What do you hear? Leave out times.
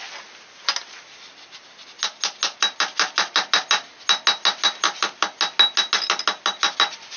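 Metalworking machine tool.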